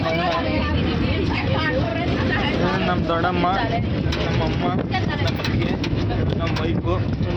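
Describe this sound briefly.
A moving goods vehicle running steadily, with road and wind noise, heard from its open-sided, canopied cargo bed; women's voices talk over it.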